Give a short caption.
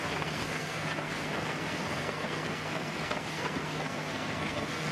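A RIB's outboard motor running at a steady note under heavy wind noise on the microphone and rushing water.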